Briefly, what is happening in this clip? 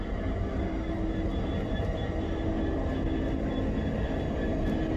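Class 66 diesel-electric locomotive, its two-stroke V12 EMD engine droning steadily, passing with a train of engineers' wagons.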